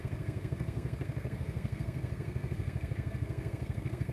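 Vehicle engine idling close by, a steady, rapid, even pulse.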